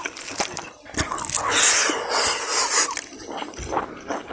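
Close-up eating sounds: a person chewing and smacking on a mouthful of rice eaten by hand, with many short wet clicks and squelches.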